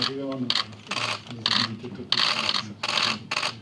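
Live sound of a room during a handshake: voices talking in the background, overlaid by a series of short, rasping noise bursts, about six in four seconds.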